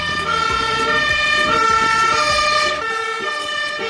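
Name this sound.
fire engine siren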